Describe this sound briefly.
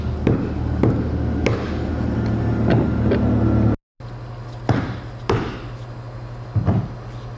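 A series of sharp metallic clinks and knocks as the pump's metal impeller is handled and pushed onto the motor shaft, seating against the new mechanical seal and compressing it.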